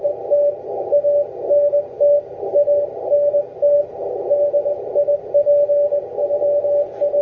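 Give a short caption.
Morse code (CW) coming in on a ham radio transceiver: a steady mid-pitched beep keyed on and off in dots and dashes, over band hiss narrowed by the receiver's CW filter. It is the other station's signal being copied down, not the operator's own keying.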